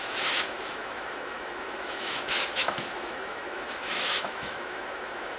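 Chef's knife cutting into a whole onion on a wooden cutting board: three faint, crisp cuts a second or two apart.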